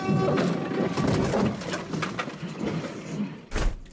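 A road collision in which a caravan is smashed apart. It opens suddenly with a brief blaring tone, then a run of crunching, clattering impacts of breaking panels and flying debris, and ends in one last heavy bang near the end.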